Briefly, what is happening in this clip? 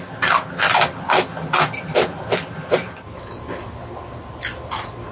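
Close-miked crunching and chewing of crispy puffed snacks, honey twists and Cheetos, bitten and chewed by mouth: irregular sharp crunches, some bites much louder than the rest.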